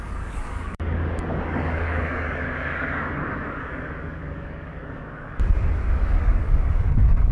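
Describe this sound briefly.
Outdoor ambience with a vehicle passing.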